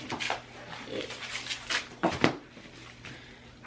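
Gift packaging, wrapping and plastic, rustling and crinkling as a small present is pulled open by hand, with one louder, sharper crackle a little after halfway.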